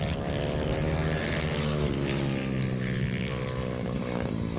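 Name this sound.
pit bike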